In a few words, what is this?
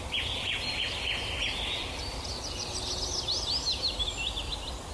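songbird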